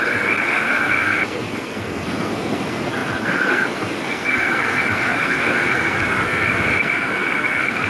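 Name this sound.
ocean waves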